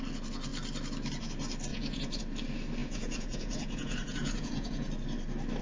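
Toothbrush scrubbing teeth in rapid, scratchy strokes over a steady low hum.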